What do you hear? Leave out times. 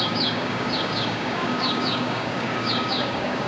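Small birds chirping.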